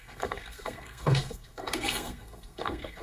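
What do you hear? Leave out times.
Hard plastic clicks and knocks as the bare shell and arm linkages of a Fisher-Price Dance and Play Puppy toy are handled and its arms moved by hand.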